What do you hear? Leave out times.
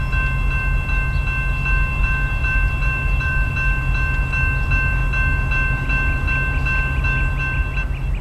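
Railroad grade crossing bell ringing steadily, with a regular repeating strike, over a low rumble.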